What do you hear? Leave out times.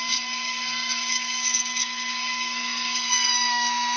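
Dremel rotary tool with a flex-shaft handpiece running at speed, a steady high whine as the bit strips bark from a wooden branch.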